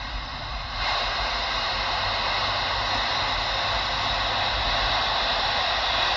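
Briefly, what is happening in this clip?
Steady road and engine rumble inside a moving vehicle's cab.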